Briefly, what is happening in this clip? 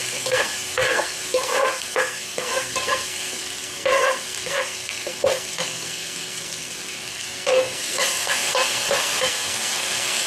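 Food sizzling as it fries, with bunches of quick clicks and taps of a cooking utensil against the cooking surface as it is stirred or turned. A faint steady hum runs underneath.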